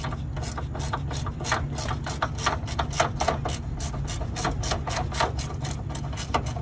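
Ratcheting spanner loosening a condenser mounting bolt: a steady run of sharp clicks, several a second, as the handle is swung back and forth.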